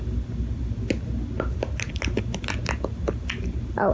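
A quick, irregular series of about a dozen sharp clicks or snaps, starting about a second in.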